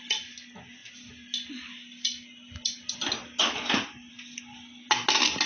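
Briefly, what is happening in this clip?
Steel kitchenware clinking and scraping: a serving spoon knocking against steel plates and pots as rice and dal are dished out, in a string of irregular clanks. A steady low hum runs underneath.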